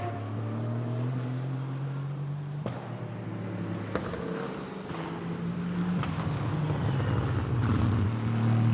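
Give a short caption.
Aston Martin Vantage GT3 race cars' Mercedes-AMG-derived 4.0-litre twin-turbocharged V8s accelerating hard and passing by, several times over. The engine note climbs through each gear and drops back at each upshift.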